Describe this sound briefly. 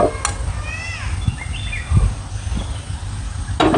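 A handful of light clicks and knocks from cookware being handled as the tempering begins.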